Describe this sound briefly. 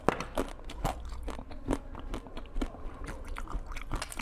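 Close-miked biting and crunching into the hard blue shell of a frozen dessert ball, the shell cracking with many sharp crackles, with chewing between bites.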